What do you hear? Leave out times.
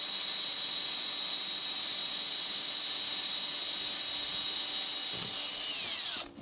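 Makita cordless drill boring a hole through an aluminum catalytic-converter shield plate.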